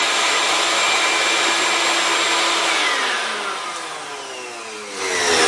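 Shop vacuum and milling machine running steadily, then switched off about two and a half seconds in. The motor whine falls in pitch and fades as it spins down, and a rush of noise rises again just before the end.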